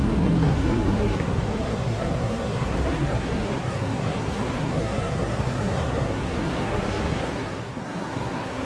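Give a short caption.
Ocean surf: waves breaking and washing in over the shallows as a steady rush of noise, swelling now and then as a wave breaks.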